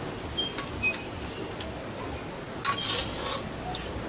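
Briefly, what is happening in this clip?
A metal ladle stirring in an aluminium wok, with scattered clinks and scrapes against the pan and a few sharper knocks.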